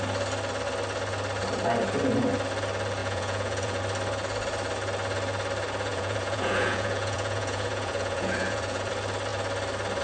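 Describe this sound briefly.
Film projector running: a steady whirring mechanical clatter over a low hum.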